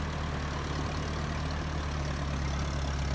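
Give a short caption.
Tractor engine idling steadily with a low, even note.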